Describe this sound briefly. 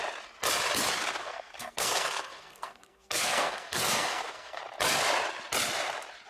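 Shotguns firing at clay targets in quick succession.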